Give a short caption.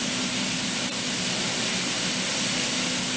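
BSC-20 cylinder shot blaster running: its blast-wheel impeller motors hum steadily under a constant rushing hiss. The amp monitor reads about 18 amps, within the 18–21 amp range the panel gives for the right shot load.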